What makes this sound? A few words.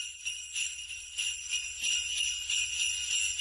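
sleigh bells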